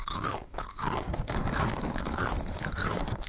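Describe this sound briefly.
Close-miked crunching and chewing of Samyang Jjanggu churros, a crisp puffed snack.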